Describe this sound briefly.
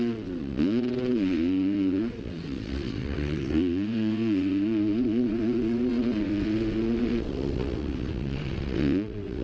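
Motocross bike engine heard from the rider's helmet camera, revving hard and falling off over and over, its pitch climbing and dropping with brief dips as the throttle is shut, under a steady rush of wind.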